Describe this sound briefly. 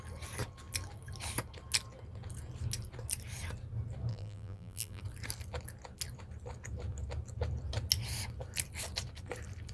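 Close-miked chewing of chicken liver, gizzard and paratha: wet mouth clicks, smacks and occasional crunches at an irregular pace, over a steady low rumble.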